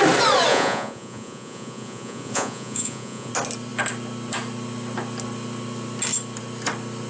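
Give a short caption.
A 13-inch metal lathe spinning chrome moly tubing at about 2000 RPM against a stationary tube for a friction weld: a loud, steady grinding and chattering of the rubbing joint over the machine's running.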